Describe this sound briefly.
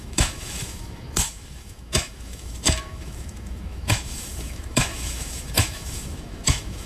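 A hoe chopping into the soil of a field to dig planting holes for corn.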